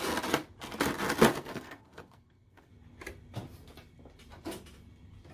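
A stiff clear plastic packaging tray crackling and creaking as a figure is worked out of it. Then a few light scattered clicks and taps.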